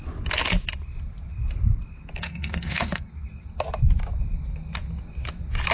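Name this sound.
clicks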